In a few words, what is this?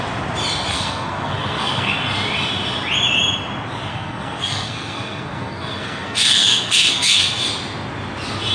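parrot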